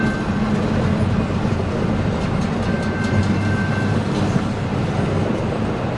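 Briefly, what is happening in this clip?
Double-stack intermodal freight cars rolling steadily past: a continuous rumble of steel wheels on rail with rhythmic clickety-clack over the joints. A level-crossing warning bell rings in the background, fading in and out.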